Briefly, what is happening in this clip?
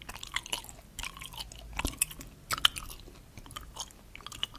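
Close-up chewing of coated gum pellets: irregular wet clicks, smacks and crunches.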